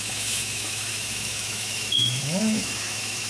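Sliced hot dogs sizzling on a hot griddle pan as they are laid down, a steady frying hiss. A short, high-pitched squeak about two seconds in is the loudest moment.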